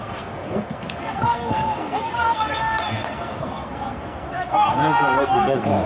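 Indistinct shouting at a rugby match, in two spells, with two sharp knocks close together about halfway through.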